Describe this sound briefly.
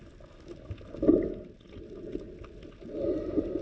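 Muffled underwater noise picked up by a camera in its waterproof housing: irregular water rushing and gurgling, with a few sharp knocks and thumps of handling.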